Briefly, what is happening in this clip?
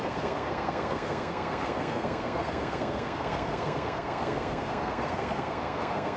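A JR Freight container train passing at speed.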